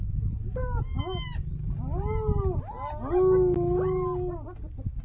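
Spotted hyenas calling: several overlapping rising-and-falling cries, with one long held cry a little over halfway through as the loudest. These are the clan's laughing, howling calls, made when excited or to intimidate another predator, here lionesses on a kill. A steady low rumble runs underneath.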